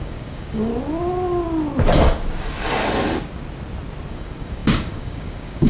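Dog whining once, a call about a second long that rises and then falls in pitch, typical of separation distress when left alone. A sharp thump close by follows, then a brief hissing huff, and two lighter knocks near the end.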